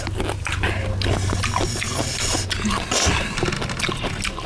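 Close-up mouth sounds of people biting and chewing sour lemon pieces, with many short wet clicks and one louder noisy burst about three seconds in.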